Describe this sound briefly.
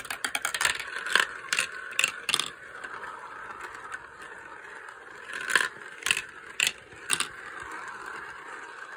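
Glass cat's-eye marbles spinning around the clear plastic funnel bowls of a marble run, a steady rolling whirr broken by sharp clicks as marbles knock together and drop into the tubes.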